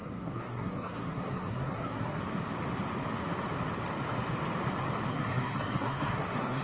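Creek water rushing over small rocky rapids: a steady rush that grows a little louder.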